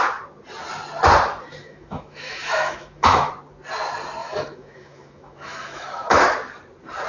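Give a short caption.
A person breathing hard in repeated quick, noisy breaths during jumping lunges and squat jumps.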